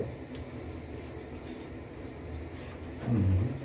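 Hands working on a gas boiler's internal wiring and connectors: a sharp click at the start and a fainter tick about half a second later, then a short low sound a little past three seconds in.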